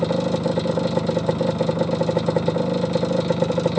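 1973 Suzuki TS50 Gaucho's 49cc two-stroke single-cylinder engine running steadily, with a fast, even patter of firing pulses.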